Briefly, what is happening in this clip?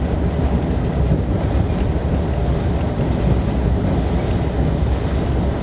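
Passenger train running along the track, a steady low noise of the moving train heard from inside the carriage.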